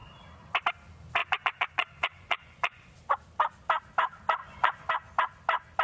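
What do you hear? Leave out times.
Wild turkey yelping.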